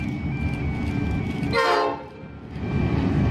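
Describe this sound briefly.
A heritage train hauled by NSW 42 class diesel-electric locomotive 4204 approaches and passes close by. Its rumble builds.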